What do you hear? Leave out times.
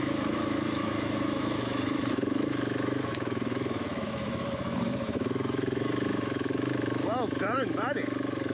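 Adventure motorcycle engine running steadily at low revs while the bike rides along a trail.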